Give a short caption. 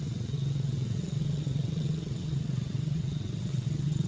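A small engine running steadily at a low, even pulse, with a thin high whine held steady above it.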